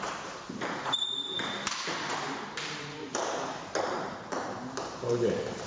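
Table tennis rally: a celluloid ball clicks sharply off the rubber paddles and the table, about two hits a second. About one and a half seconds in there is a short high-pitched tone.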